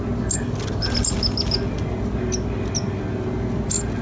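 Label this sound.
songbird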